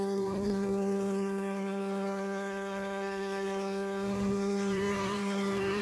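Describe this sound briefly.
Small coaxial helicopter flying low, its engine and rotors giving a steady droning hum at one unchanging pitch.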